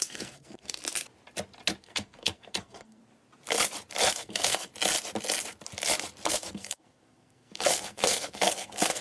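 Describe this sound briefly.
Slime being pressed and kneaded by hand, a dense run of sticky crackles and small air-bubble pops.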